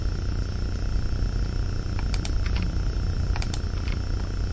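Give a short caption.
A steady low hum with a scattered handful of faint computer keyboard keystrokes, some in quick pairs, as code is typed.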